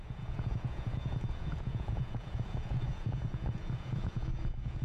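Strong wind buffeting the microphone in irregular gusty thumps and rumble, over a faint steady high whine from the taxiing Nextant 400XT business jet's turbofan engines.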